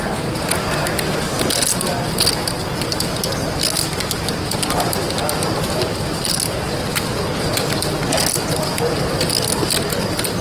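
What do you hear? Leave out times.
Poker room background: a low murmur of distant voices with scattered light clicks of poker chips being handled at the tables.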